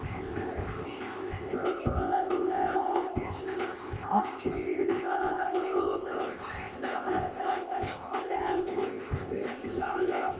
At Dashen Bet, all evenings, two men and a woman interpret popular and traditional songs. In this sound, the most old man sings and dances (better than Tom Jones).
Au Dashen Bet, tous les soirs, deux hommes et une femme interprètent des chansons populaires et traditionnelles. Dans ce son, l' homme le plus vieux les chante et danse (mieux Que Tom Jones).
Addis Ababa, Ethiopia, January 2015